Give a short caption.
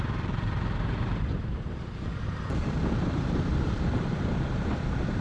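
Motorcycle engine running steadily under way, with road noise throughout.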